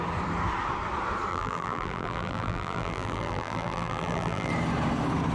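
Road traffic: a motor vehicle going by, a steady engine hum coming in about three and a half seconds in and getting louder toward the end over a background of tyre and road noise.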